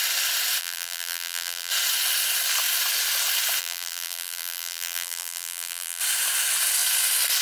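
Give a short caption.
Duck breast slices sizzling faintly in rendered duck fat in a wok: a steady, soft, fine crackling hiss.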